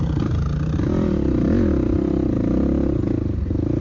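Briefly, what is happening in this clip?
Dirt bike engine ridden hard along a rough single-track trail.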